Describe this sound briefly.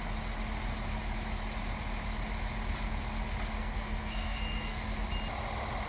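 Ol49 steam locomotive venting steam in a loud, steady hiss.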